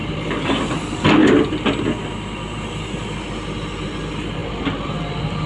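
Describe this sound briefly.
Tata Hitachi Zaxis hydraulic excavator's diesel engine running steadily while it digs and spreads soil.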